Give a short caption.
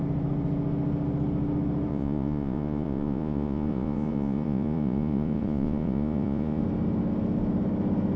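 Mercedes-Benz O 530 G Citaro articulated bus's diesel engine running under way.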